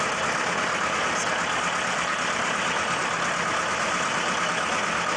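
Classic John Deere tractor engine running steadily at idle, with a fast, even beat.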